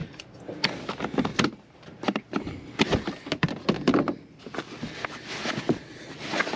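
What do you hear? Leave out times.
Knocks and clatter from a plastic storage tote and the boat's enclosure panels being handled, with the lid moved.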